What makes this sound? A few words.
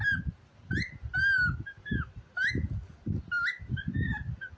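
cockatiel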